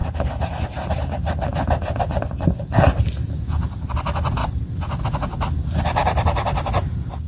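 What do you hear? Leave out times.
A cotton wad held in a metal tool rubbed rapidly back and forth over white leather, scrubbing dirt off a sneaker.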